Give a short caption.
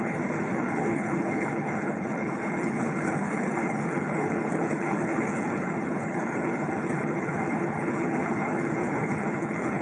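Steady in-cabin noise of a Boeing 777-300ER on approach to landing: the rush of airflow and the low drone of its GE90 engines, with a few faint steady tones over it.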